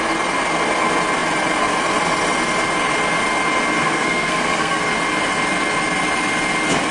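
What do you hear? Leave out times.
Metal lathe running with a steady whine.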